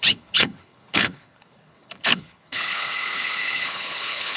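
A cordless drill runs steadily for about two seconds while drilling into a 2x2 wooden frame board, its pitch rising near the end. Before it, in the first second or so, comes a quick run of sharp snaps, about three a second.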